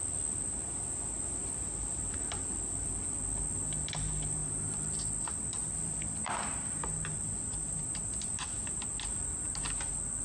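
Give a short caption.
A steady high-pitched insect drone, with irregular sharp clicks and ticks of a metal pick against the plastic intake manifold as hardened rubber port gaskets are pried out of it.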